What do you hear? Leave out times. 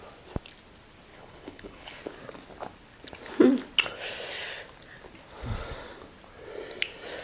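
Close-miked eating sounds of two people eating banku and fried tilapia with their fingers: chewing, lip smacks and wet mouth clicks, with fingers pulling at the fish.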